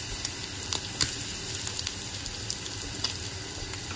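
Sticks of butter melting and sizzling in hot fat in a frying pan: a steady hiss with scattered pops and crackles, one sharper pop about a second in. It is the butter going down for a lemon-butter sauce.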